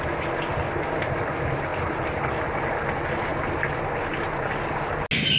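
Cream cooking down into ghee in a steel kadhai: a steady sizzle with small crackles as the butterfat froths near the end of cooking. It cuts off abruptly about five seconds in.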